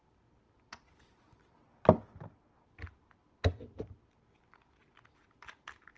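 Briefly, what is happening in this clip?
Handling clicks and knocks from refilling a vape.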